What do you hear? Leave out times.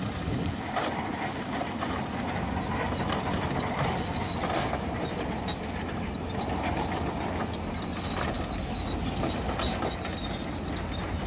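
Shantui bulldozer working: its diesel engine runs steadily under load while its steel tracks clank and squeal irregularly.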